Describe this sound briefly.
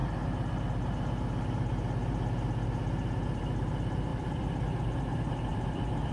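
Diesel passenger train idling at a station platform.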